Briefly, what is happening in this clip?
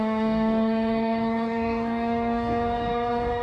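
Subaru BRZ race car's 2.0-litre flat-four at full throttle, heard from inside the cabin, its pitch rising steadily as the car accelerates in fourth gear.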